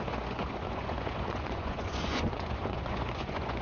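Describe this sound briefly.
Heavy rain falling steadily.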